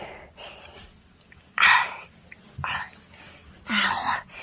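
A person's breathy voice sounds, four short whispered or gasped outbursts without clear words. The loudest comes about one and a half seconds in, and the last ends in a short falling voiced sigh.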